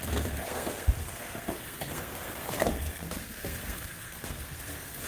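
Chocolate no-bake cookie mixture of butter, milk, sugar and cocoa bubbling and sizzling at a full rolling boil in a saucepan as it is stirred, with a few sharp knocks in the first half.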